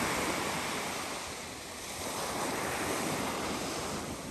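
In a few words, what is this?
ocean waves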